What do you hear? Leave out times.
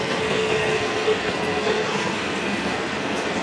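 Double-stack intermodal container train rolling past: a steady rumble of steel wheels on rail with rapid clickety-clack from the wheels and joints.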